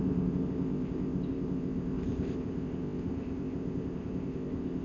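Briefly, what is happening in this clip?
Propane weed-torch burner running steadily into a homemade foundry furnace, a low even rushing. A few light metal clinks sound over it.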